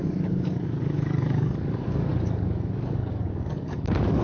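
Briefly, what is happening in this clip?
Small motor scooter engines running as the bikes pull away slowly, a steady low hum.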